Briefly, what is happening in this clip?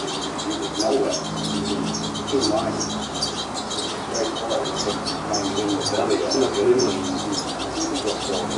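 European goldfinches chirping: a continuous, rapid run of short, high calls, with a lower-pitched warbling sound underneath.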